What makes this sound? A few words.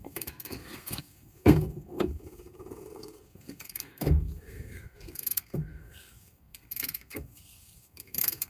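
ratchet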